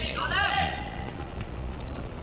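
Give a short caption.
Players shouting to each other during a five-a-side football game on a hard court, with sharp thuds of the ball being kicked.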